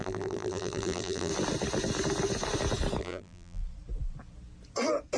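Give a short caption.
Bong hit.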